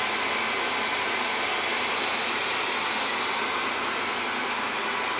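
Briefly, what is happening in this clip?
Wyze robot vacuum running steadily as it drives itself back to its charging dock: an even whirring hiss from its fan and drive, with a faint high whine.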